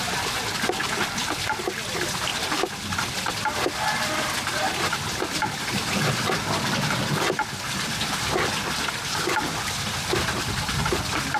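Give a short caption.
A steel cleaver chopping vegetables on a cutting board: sharp knocks at uneven intervals throughout, over a steady background hiss.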